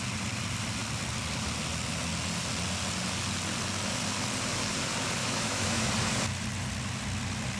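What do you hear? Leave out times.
Four Rolls-Royce Merlin V12 piston engines of an Avro Lancaster bomber running steadily at low power, a deep rumble under a loud rush of propeller and exhaust hiss.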